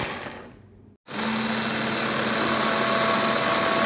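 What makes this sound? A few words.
hand blender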